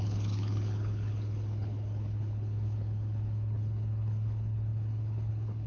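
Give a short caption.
Engine of a turbocharged squarebody pickup heard from inside the cab.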